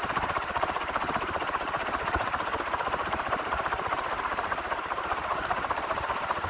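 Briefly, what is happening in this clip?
Rosa ceiling fan running at speed.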